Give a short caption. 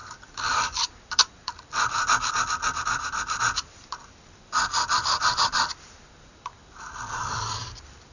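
High-carbon steel knife blade being honed by hand on a sharpening stone, the steel scraping along the stone.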